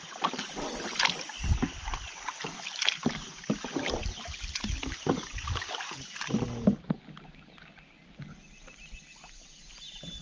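Wooden canoe being paddled on a river: a run of short paddle splashes and knocks in the water and against the hull, thinning out about six and a half seconds in.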